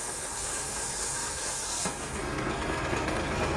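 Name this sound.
air hiss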